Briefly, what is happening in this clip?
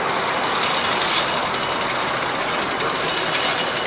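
Tram rolling slowly toward the stop: a steady noise of wheels on the rails.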